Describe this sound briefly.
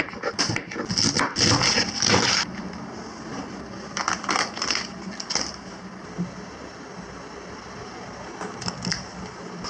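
Kitchen prep sounds.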